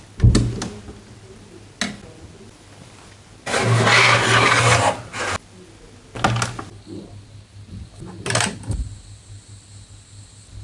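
Plastic LEGO parts being handled: a few sharp clicks and knocks of bricks, with a louder rustling scrape of plastic pieces lasting about two seconds near the middle.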